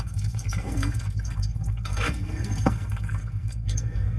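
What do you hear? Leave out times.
Fluid dripping and trickling, with scattered light clicks and a steady low hum underneath.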